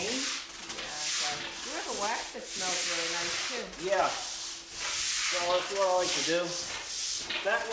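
Stiff-bristled push broom scrubbing a wet, soapy concrete floor in strokes about a second apart, each a coarse, hissing scrape.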